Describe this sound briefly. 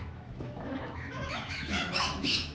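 Parrots squawking in several short, harsh bursts.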